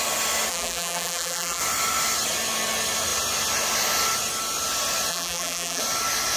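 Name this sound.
hair dryer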